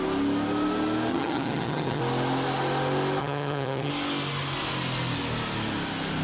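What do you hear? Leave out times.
Callaway-supercharged 6.2-litre V8 of a GMC Yukon Denali making a full-throttle pull on a chassis dyno.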